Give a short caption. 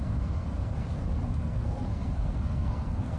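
Shinkansen train running, heard from the vestibule deck between cars.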